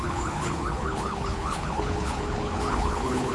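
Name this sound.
siren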